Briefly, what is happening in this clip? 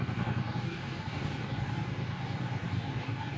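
Triumph Bonneville T120's 1200 cc parallel-twin engine idling at low speed, with a few short rises in revs.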